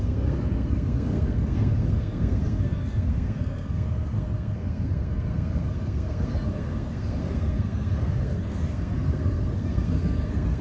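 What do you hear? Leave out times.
Intermodal freight train cars rolling past: a steady, loud rumble of steel wheels on rail with light, wavering wheel squeal.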